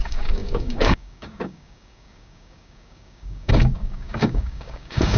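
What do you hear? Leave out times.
Car door and handling noises heard from inside a parked car's cabin.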